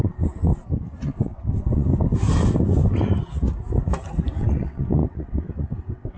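Box fan running, its airflow buffeting the microphone with an uneven, fluttering low rumble.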